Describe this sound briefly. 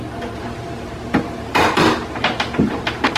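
Screwdriver turning a screw into the graphics card's metal slot bracket on the PC case.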